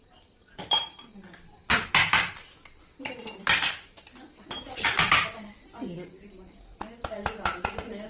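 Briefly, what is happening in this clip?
Ice cubes cracked out of a plastic ice tray and dropped into drinking glasses.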